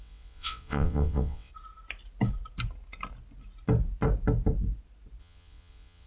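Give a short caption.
Handling noise from fingers holding and turning a black opal rub.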